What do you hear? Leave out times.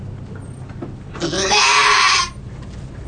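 Goat doe in labour crying out while pushing.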